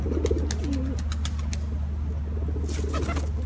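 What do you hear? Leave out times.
Feral pigeons cooing over and over in low, wavering calls, with a few sharp clicks of beaks pecking at a hand.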